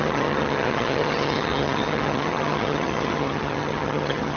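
Steady background noise, a low rumble and hiss, with a faint steady high whine.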